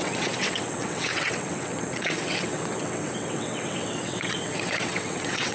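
Irregular footsteps crunching on the forest floor, about half a dozen steps, over a steady high-pitched insect drone.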